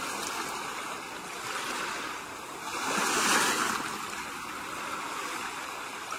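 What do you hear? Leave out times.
Gentle ocean waves breaking and washing up the shore.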